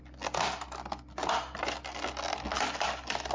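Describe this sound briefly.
Clear plastic blister packaging being handled and pried open by hand: irregular crackles and clicks.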